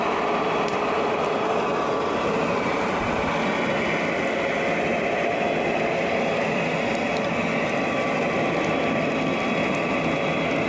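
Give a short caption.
Small electric water pumps of radio-controlled model fire trucks running steadily, a dense mechanical whir, as they drive jets of water.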